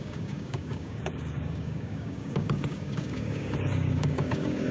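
A motor vehicle engine running steadily, its hum swelling slightly near the end, with a few sharp clicks over it, the loudest two in quick succession a little after halfway.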